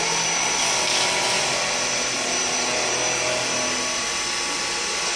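Retrofitted Olivetti CNC milling machine running: a steady motor hum with a few whining tones that come and go and shift in pitch.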